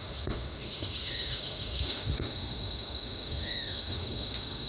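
Steady high-pitched insect drone in brushy woodland, with a short rising-and-falling bird note twice. Two sharp clicks, about a half and two and a half seconds in.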